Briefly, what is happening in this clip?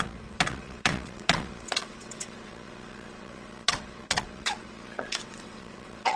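Hammer striking a chisel driven into the planking of an old wooden boat hull, working the rotten planks loose. The blows come in quick clusters of a few sharp strikes with pauses between.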